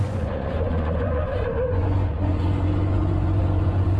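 Onboard sound of a racing truck's diesel engine running at speed, a steady low drone with wind and road noise.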